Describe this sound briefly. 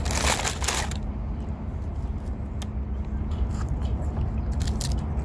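A person chewing McDonald's fries and a Spicy McNugget close to the microphone: scattered small crunching clicks over a steady low rumble.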